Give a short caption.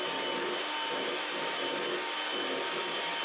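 Electric hand mixer running steadily with a high motor whine, its beaters churning a yeast batter in a glass bowl.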